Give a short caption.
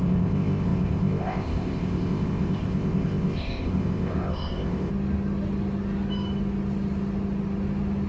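Scania K230UB city bus's rear-mounted five-cylinder diesel engine droning steadily, heard from inside the passenger cabin while the bus drives along.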